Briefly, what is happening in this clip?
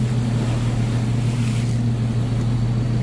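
Small fishing boat's engine running steadily under way, a low even hum over a rushing hiss.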